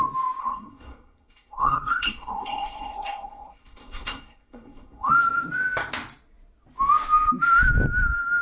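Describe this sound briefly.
A man whistling a slow tune in several short phrases, each note sliding up into a held pitch.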